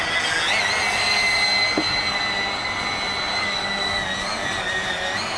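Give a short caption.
Model boat's outboard motor running steadily at speed, a high-pitched whine that wavers briefly in pitch a few times. This is a test run after a fix for the propeller cavitating, which the owner reports as successful.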